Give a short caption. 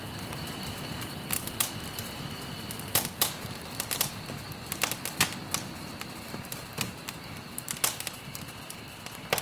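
Ambient soundscape of irregular sharp crackles and ticks over a steady hiss, with a faint steady high whine.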